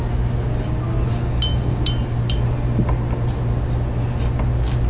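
Three light ringing clinks about half a second apart, like a paintbrush tapped on the rim of a glass water jar, over a steady low hum, with a few faint ticks.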